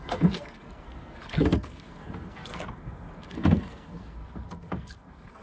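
Small wooden rowboat on a lake: irregular dull knocks and water sounds, about one every second or two, from the oars and hull as the boat moves.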